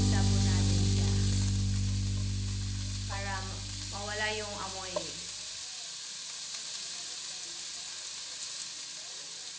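Diced chicken sizzling as it sautés in a hot pan, a steady frying hiss.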